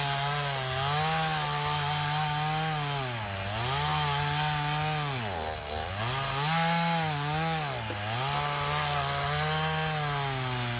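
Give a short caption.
Two-stroke chainsaw cutting into a log.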